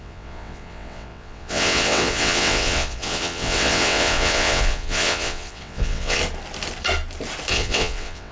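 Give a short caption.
Packaging being unwrapped.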